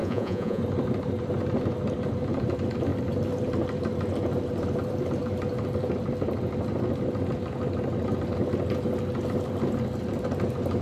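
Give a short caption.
Motor-driven metal meat grinder running steadily as it grinds tomato pieces into pulp. It makes a constant mechanical hum with one unchanging whining tone.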